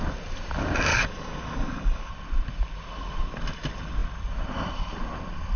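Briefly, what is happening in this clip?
Knocks, bumps and scrapes against a small wooden fishing boat as fish are handled out of the net, over a steady low rumble.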